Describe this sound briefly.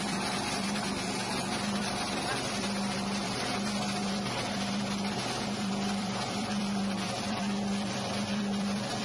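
Rice husk grinding machine running under load.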